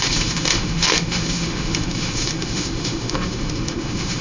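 Cling film and bubble wrap crinkling and rustling as film-wrapped wooden box blanks are handled, with a sharper click about a second in.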